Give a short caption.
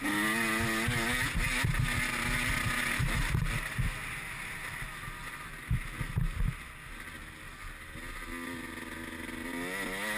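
Dirt bike engine revving up and falling back again and again as it is ridden hard, with knocks from the bike hitting bumps in the track.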